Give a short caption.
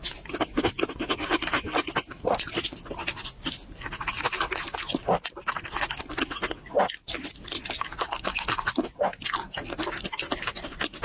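Close-miked chewing of sauce-coated fried chicken and noodles: irregular crunching and wet mouth sounds, with a few brief silent gaps.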